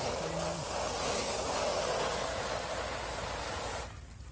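Soft-wash solution spraying from a wand fed by a 12-volt pump, a steady hiss against the house siding that cuts off about four seconds in.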